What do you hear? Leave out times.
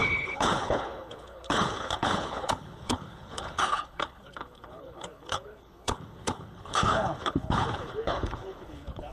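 Rapid gunfire from a revolver and a long gun.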